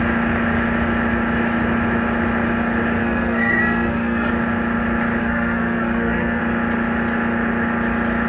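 Running noise inside the cab of a JR Kyushu 813 series electric train: a steady low hum over the rumble of wheels on rail. Two short, faint high beeps come about three and a half seconds in and again near the end.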